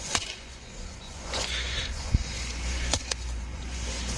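Two sharp knocks of a steel hammer striking an old smartphone lying on grass: a loud one about a third of a second in and another about three seconds in.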